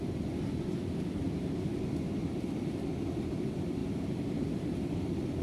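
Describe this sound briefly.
Steady low roar of an Airbus A321's engines and airflow, heard from inside the passenger cabin as the jet climbs out after takeoff.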